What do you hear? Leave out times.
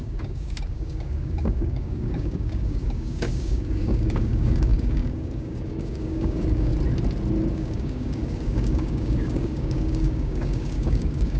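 Car driving on wet roads, heard from inside the cabin: a steady low rumble of engine and tyres, with scattered light ticks.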